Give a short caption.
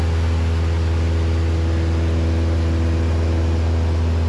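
Cabin noise of a Cessna single-engine light aircraft in flight: the piston engine and propeller drone steadily, a strong deep hum with a stack of even overtones above it.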